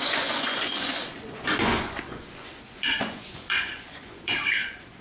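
Kitchen clatter: a noisy rattle for about the first second, then a few separate sharp clinks of a utensil against a glass bowl as crushed canned tomatoes and spices are mixed together.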